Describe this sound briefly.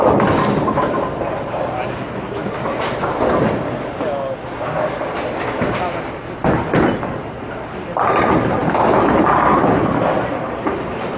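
Bowling alley din: indistinct chatter of other bowlers with several sharp knocks and crashes of balls and pins on nearby lanes.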